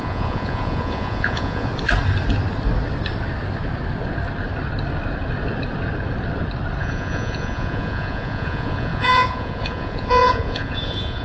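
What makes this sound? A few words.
vehicle horn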